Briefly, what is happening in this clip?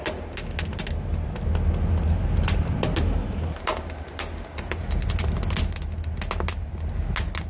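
Damp scrap-lumber kindling crackling as it catches in a wood fire, with many irregular sharp pops and snaps.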